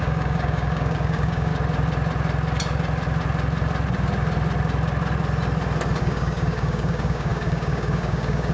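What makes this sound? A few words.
engine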